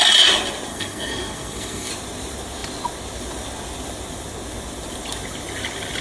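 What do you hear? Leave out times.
Kitchen utensils knocking and clattering in short, irregular bursts with quiet gaps between, a wooden mortar and a metal plate being handled.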